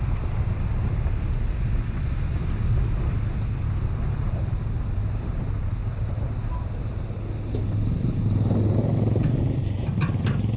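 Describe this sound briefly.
Toyota Tacoma pickup driving slowly over a rocky dirt track, heard from the hood: a steady low rumble of engine and tyres on gravel.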